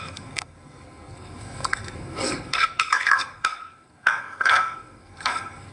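Spoon knocking and scraping against a bowl as a paste is spooned onto sliced raw bananas: scattered separate clinks, with a busier run of knocks and scrapes about halfway through.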